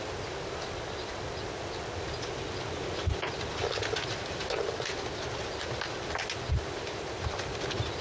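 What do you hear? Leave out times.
Light clicks and taps of a thin plastic modular seed tray being handled as fingers press seeds into the soil in its cells.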